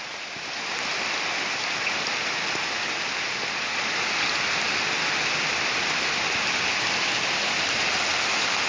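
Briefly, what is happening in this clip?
Steady splashing hiss of rainwater: rain falling, and rainwater pouring from a PVC pipe elbow into an open blue plastic barrel.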